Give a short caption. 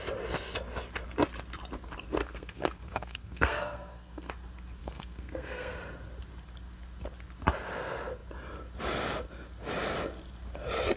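Close-miked mukbang eating: chewing of tteokbokki rice cakes in creamy mala rosé sauce, with many wet mouth clicks and occasional scrapes of a wooden spoon and chopsticks in the bowl.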